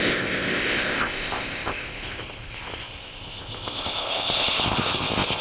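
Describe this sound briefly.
Three small firework ground fountains burning together: a steady hissing spray of sparks with fast crackling throughout.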